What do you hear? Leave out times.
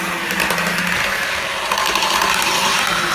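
Dapol N gauge Class 121 model railcar running along the track on its running-in, its small motor and wheels whirring with a run of clicks.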